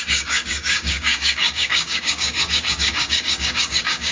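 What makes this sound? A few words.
hand file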